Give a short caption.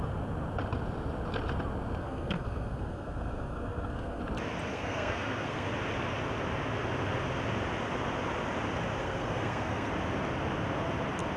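Steady outdoor traffic noise.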